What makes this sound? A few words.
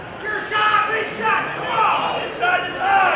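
whistle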